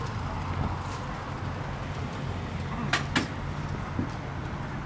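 Street ambience: a steady low hum of road traffic engines, with two sharp clicks a third of a second apart about three seconds in.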